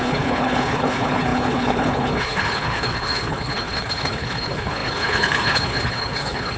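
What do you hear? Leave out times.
Atlas metal lathe running in back gear, drilling a large hole with a twist drill fed from the tailstock into a workpiece in a four-jaw chuck: a steady machine run with the cutting noise of the drill.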